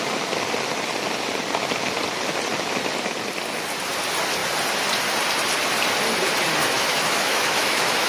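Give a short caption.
Rain falling steadily.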